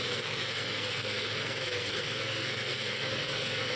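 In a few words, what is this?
tank engine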